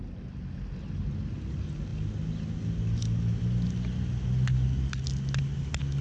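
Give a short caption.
Steady low rumble of wind on the microphone.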